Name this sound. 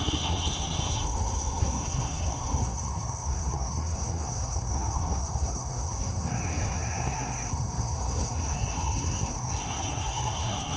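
insects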